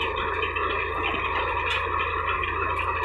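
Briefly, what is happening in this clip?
Tractor engine running steadily under load, pulling a groundnut digger-shaker through the soil.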